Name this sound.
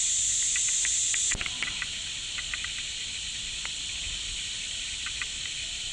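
insects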